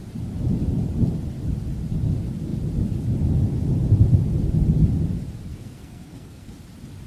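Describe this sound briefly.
Rolling thunder.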